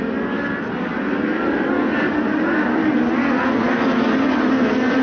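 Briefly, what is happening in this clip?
A field of USAC midget race cars running flat out around a dirt oval, their four-cylinder racing engines blending into one wavering engine note.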